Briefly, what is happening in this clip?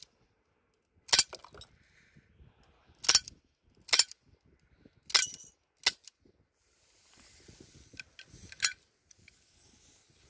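Umarex Beretta APX CO2 BB pistol firing repeatedly.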